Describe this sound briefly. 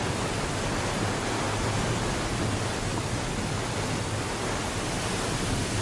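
Niagara Falls: a dense, steady rush of falling water without a break.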